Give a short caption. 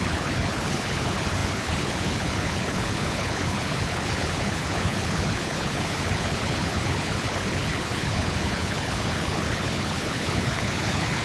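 Tall waterfall pouring down into its pool: a steady, even rush of falling water.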